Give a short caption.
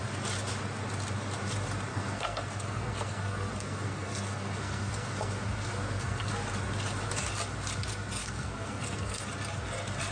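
Screwdriver working the electrical terminals on a water heater's heating-element flange: scattered small metallic clicks and scrapes over a steady low hum.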